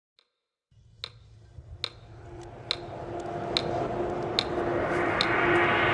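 A clock ticking evenly, a little faster than once a second, starting about half a second in, over a low hum and a hissing swell that grows steadily louder.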